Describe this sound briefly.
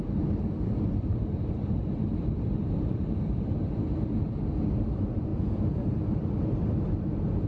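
Airbus A320-214 cabin noise on approach, heard from a window seat beside the wing: a steady, deep rush of its CFM56 engines and airflow that stays even throughout.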